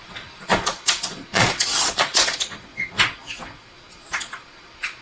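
Cardstock being cut and handled on the work table: a series of irregular clicks and short scraping, rustling strokes, loudest and busiest around two seconds in.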